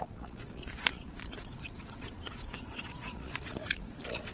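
A person chewing cooked mussel meat, with soft wet mouth clicks and scattered light taps; one sharper click about a second in.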